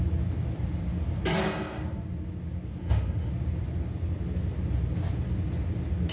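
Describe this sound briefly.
Steady low machine hum with scattered clinks and knocks of metal or dishes.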